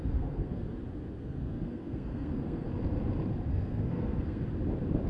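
Skateboard wheels rolling over a paved stone plaza: a steady low rumble with no sharp knocks.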